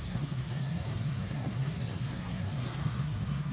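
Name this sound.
engine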